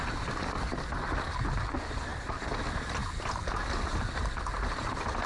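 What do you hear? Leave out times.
Mountain bike descending a dirt singletrack at speed: a steady rush of tyres rolling over tacky, damp dirt, with many small clatters of chain and frame as it runs over bumps.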